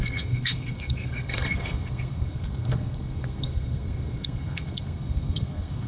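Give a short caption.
Goldfinches giving short high chirps and twitters, in clusters.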